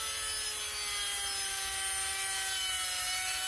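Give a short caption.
Handheld mini grinder running continuously as it cuts into a plastic headlight housing. Its motor whine sags and rises in pitch as the cut loads and frees it, with a rasping cutting noise over it.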